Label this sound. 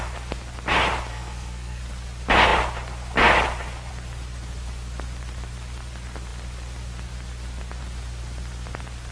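handgun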